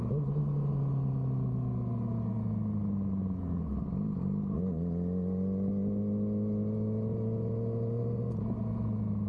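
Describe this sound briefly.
Yamaha R6's inline-four engine running at low revs as the motorcycle rolls slowly. Its pitch falls and rises several times as the throttle is closed and opened.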